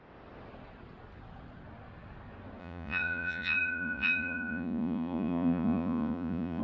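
Alstom Citadis 405 tram's warning bell struck three times in quick succession, each strike ringing on. Afterwards the low running rumble of the tram grows louder as it comes closer.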